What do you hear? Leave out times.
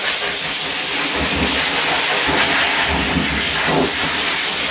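High-velocity dog dryer blowing a steady rush of air through its hose and nozzle onto a wet dog's coat. The rush wavers slightly as the nozzle moves through the fur.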